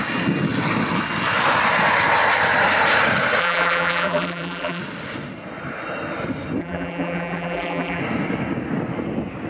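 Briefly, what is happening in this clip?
Airbus A321's CFM56 jet engines running at taxi power as the airliner taxis, a steady whine and rumble.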